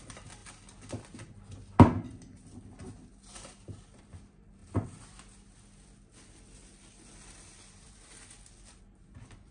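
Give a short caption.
Kitchen utensils clinking and knocking against dishes.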